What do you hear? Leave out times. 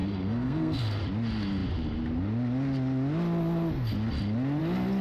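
Can-Am Maverick X3 UTV engine racing flat out on a dirt course, heard from onboard.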